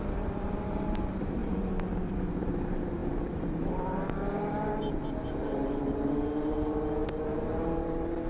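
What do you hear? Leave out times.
Kawasaki Z900's inline-four engine under way.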